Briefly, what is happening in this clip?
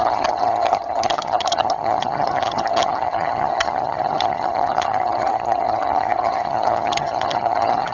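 Mountain bike riding over a rough dirt trail, heard from a camera mounted on the bike: a steady rush of tyre and wind noise with frequent small rattles and knocks from bumps.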